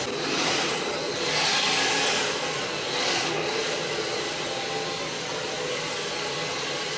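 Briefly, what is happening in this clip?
Radio-controlled drift cars sliding around the track, their hard drift tyres scrubbing on the surface. The noise swells and fades several times as the cars come close and move away.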